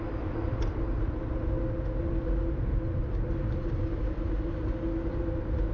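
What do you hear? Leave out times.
Wind rushing over the microphone while riding a Varla Eagle One electric scooter.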